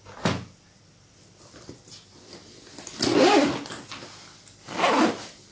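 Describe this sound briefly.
Victorinox Altmont laptop backpack being handled: zippers running and fabric rustling in a string of short bursts.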